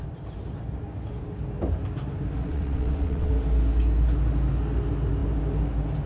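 Steady low mechanical hum with a few faint clicks. It grows louder about two seconds in.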